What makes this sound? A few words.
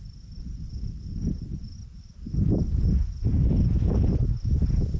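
wind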